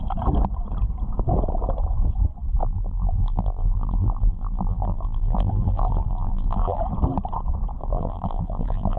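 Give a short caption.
Muffled underwater noise through a camera's waterproof housing: a continuous low rumble and gurgling of moving water, with scattered clicks and crackles throughout.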